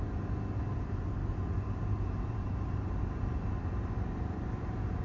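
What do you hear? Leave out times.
Steady road and engine noise of a vehicle cruising at motorway speed: an even low rumble with a faint steady hum above it.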